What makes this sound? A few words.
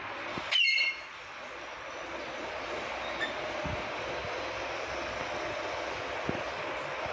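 parakeet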